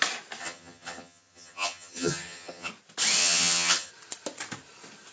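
Cordless drill-driver run once for under a second, about three seconds in, turning a screw in the vacuum's motor housing; its motor whine rises and falls in pitch. Light clicks and knocks of plastic parts being handled come before and after.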